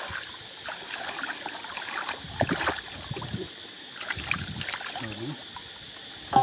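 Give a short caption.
Hands sloshing and splashing through shallow muddy water while groping for fish, in irregular bursts with quieter pauses between.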